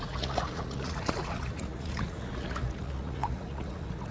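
Steady low hum of an idling boat engine. Scattered light clicks and small splashes come from a hooked ray at the surface beside the hull.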